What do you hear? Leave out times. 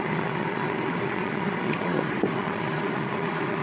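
Hotpoint WML560 front-loading washing machine in its spin after the wash: the drum motor runs with a steady hum.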